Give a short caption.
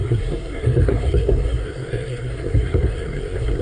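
Choppy river water slapping irregularly against the hull of a moored vessel, over a low wind rumble on the microphone.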